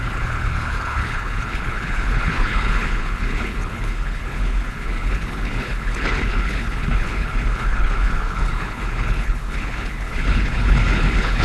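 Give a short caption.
Steady rush of wind over a moving action camera's microphone, with a low rumble of road noise while travelling along an asphalt road.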